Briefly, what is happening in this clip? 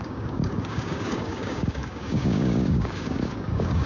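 Rain falling, with scattered taps of drops on window glass.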